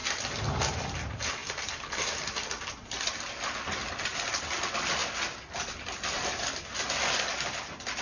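White packing paper rustling and crinkling as a drinking glass is unwrapped by hand, with a brief low hum about half a second in.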